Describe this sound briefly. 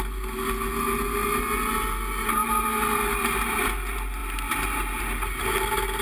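Datsun 260Z race car's 2.6-litre inline-six engine, heard from inside the cabin while lapping a circuit. The engine note rises and falls in pitch as the driver accelerates and lifts through the corners.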